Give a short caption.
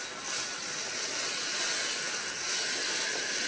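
Aerosol pipe-freeze spray hissing through its extension tube into an insulation cup around a 15 mm copper pipe, in long squeezes that swell and ease.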